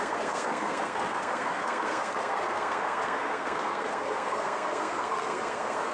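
Model railway train, a locomotive hauling a rake of coaches, running past on the layout's track: a steady rolling rumble of wheels on rail that eases slowly as the train moves away.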